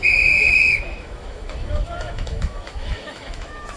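Referee's whistle: one long steady blast, just under a second, the signal calling the swimmers up onto the starting blocks. Background talk follows.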